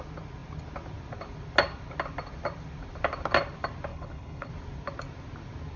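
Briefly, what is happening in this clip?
Scattered light taps and small clinks of a pint glass and plate being handled on a countertop while a lemon wedge is rubbed around the glass rim, over a steady low hum.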